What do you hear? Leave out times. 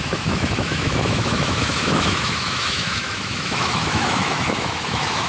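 Small waves washing against a rock seawall, a steady wash of water noise with wind on the microphone.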